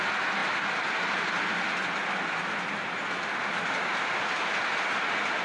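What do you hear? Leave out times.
Model trains running on a double-track layout, crossing a bridge in opposite directions: a steady rolling rush of small wheels on the rails.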